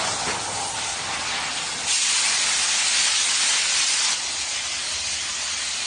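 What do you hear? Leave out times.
Road-repair machinery hissing and running, with the level jumping up and down abruptly several times.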